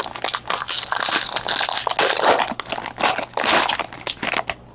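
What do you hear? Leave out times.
Foil wrapper of a Bowman Draft baseball card pack being torn open and crinkled by hand, in irregular bursts of crinkling and rustling.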